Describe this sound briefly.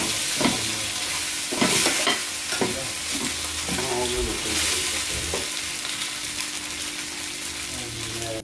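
Chicken pieces sizzling in a very hot frying pan while being stir-fried, with scrapes and taps of a metal spoon against the pan.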